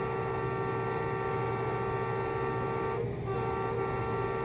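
Air horn of a ZCU-20 diesel-electric locomotive sounding two long blasts, the first about three seconds, then a short break before the second, over the steady running of the locomotive's diesel engine.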